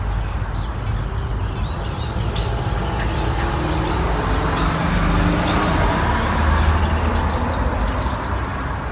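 Outdoor street ambience: a road vehicle passing, a low rumble that swells through the middle and fades near the end. Over it, a small bird gives a string of short, high chirps.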